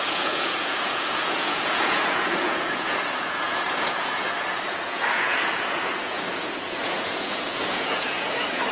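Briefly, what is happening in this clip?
Simulated earthquake effects in a studio-tour attraction: a steady, loud rushing and hissing noise that runs on without a break, with a few sharp knocks scattered through it.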